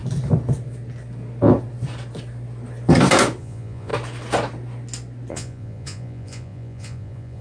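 Hands handling things on a heat press table: a few soft knocks and rustles, the loudest a short scraping rustle about two and a half seconds in, over a steady low hum.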